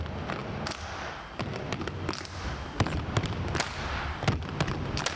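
A group of small children clapping hands and stamping on a wooden floor: many sharp claps out of step, over a steady low thudding of feet.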